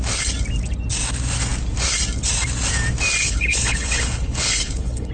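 Dry uncooked rice grains rustling and trickling in short strokes, about ten in a row at roughly half-second intervals, as a miniature metal shovel scoops into a toy trolley heaped with rice. A steady low hum runs underneath.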